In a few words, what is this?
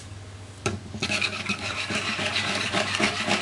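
food preparation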